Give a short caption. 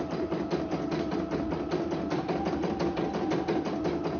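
Computerized single-needle CNY embroidery machine starting up and stitching a design on a test run.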